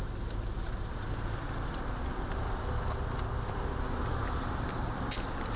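2015 FAW Oley's engine idling steadily, heard from inside the car with the door open. A light click comes just after the start, and another about five seconds in.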